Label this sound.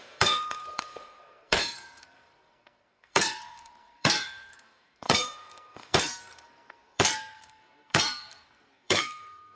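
gunshots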